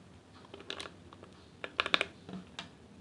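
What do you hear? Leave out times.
Typing on a mechanical keyboard fitted with stock KTT Red Wine linear switches and Cherry-profile keycaps. It starts with a few scattered keystrokes.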